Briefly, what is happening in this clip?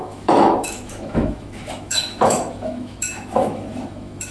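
A metal spoon clinking and scraping against glass bowls: a quick run of light taps as seasoning is knocked off the spoon from a small glass bowl into a larger bowl of raw pumpkin cubes.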